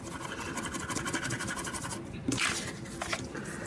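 Blue wax crayon scribbled over paper in quick back-and-forth strokes, laying down a light coat of colour, for about two seconds; then a few brief, separate scuffs on the paper.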